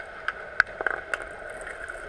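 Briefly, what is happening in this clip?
Underwater hockey heard through an underwater camera.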